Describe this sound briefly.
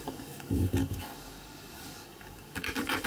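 Small hand file scraping a small metal model part in runs of quick strokes, with pauses between them.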